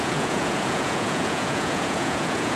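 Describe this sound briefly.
River rapids rushing over and between boulders: a loud, steady rush of white water.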